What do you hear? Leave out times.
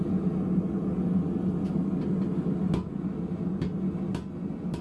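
Hand hammer striking red-hot steel on an anvil in irregular blows, sometimes in quick runs. Under the blows a gas forge burner runs steadily.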